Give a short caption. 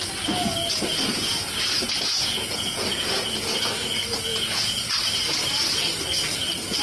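Crickets chirring steadily, with a few sharp clicks and knocks now and then.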